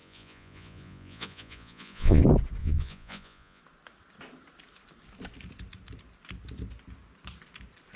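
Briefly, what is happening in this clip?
Blue jays feeding at a bird feeder.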